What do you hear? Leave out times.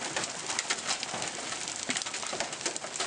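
Small hail, up to half an inch across, falling steadily with rain: a dense, unbroken clatter of countless small impacts on the ground, the car and the leaves, strongest in the upper range.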